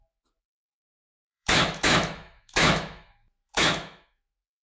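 Miniature metal toy revolver firing plastic ring caps: four sharp cap bangs, the first two in quick succession about one and a half seconds in, then two more about a second apart, each fading quickly.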